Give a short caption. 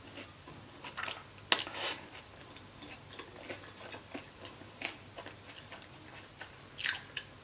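Close-miked chewing of a mouthful of burger with lettuce: soft wet smacks and mouth clicks, with a few louder ones scattered through.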